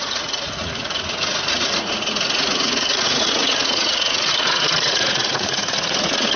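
Mamod/Bowman hybrid live-steam model locomotive chassis running past at speed, its exhaust giving fast, closely spaced chuffs with steam hiss, growing louder to a peak about four to five seconds in as it passes. It runs fast on a globe valve, not a proper regulator, which leaves it hard to slow down.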